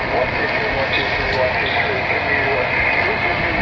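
A distant station's single-sideband voice coming through a Yaesu FT-817ND receiver from the FO-29 satellite downlink, faint and wavering under steady hiss.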